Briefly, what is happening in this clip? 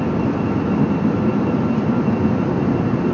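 Steady airliner cabin noise in flight: an even rush of engine and airflow noise with a faint constant high whine.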